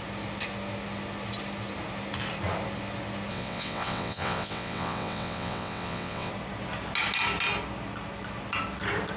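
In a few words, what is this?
hammer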